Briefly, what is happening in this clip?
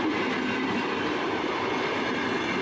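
Passenger coaches of a departing InterCity train rolling past close by, wheels clattering over the rail joints. The sound grows gradually louder as the train gathers speed.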